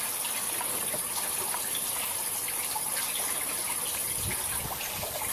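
Water in a spirulina growing pond trickling and splashing as it is stirred, a steady rush with small scattered splashes and a high, constant hiss over it. A few low thumps come about two-thirds of the way through.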